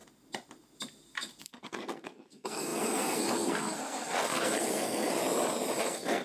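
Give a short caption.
A stainless steel cake ring is slid off with a few sharp clicks and scrapes.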